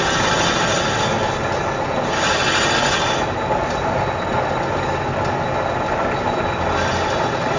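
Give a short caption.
Metal lathe running as its tool turns down a steel shaft, a steady mix of machine running and cutting hiss.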